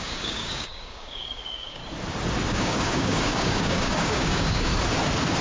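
Duwili Ella waterfall rushing: an even noise of falling water. It dips for about a second, with a brief high whistle, then comes back fuller and louder from about one and a half seconds in.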